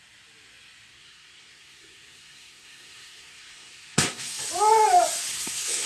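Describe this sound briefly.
Compressed air hissing faintly as a glass beer bottle is pressurised through a J-B Welded valve stem.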